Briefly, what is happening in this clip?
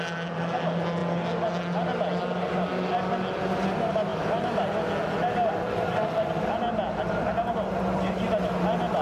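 Mazda Roadster race cars' four-cylinder engines running at race speed through a corner, several engines overlapping, their pitches rising and falling as the cars pass.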